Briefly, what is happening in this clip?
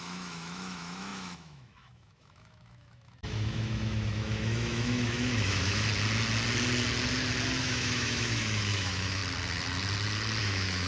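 Red International modified pulling tractor's engine running hard under load as it drags a weight-transfer sled, fading and falling in pitch as the pull ends. After a short break, a John Deere pulling tractor's engine runs with its pitch rising and falling as it is revved.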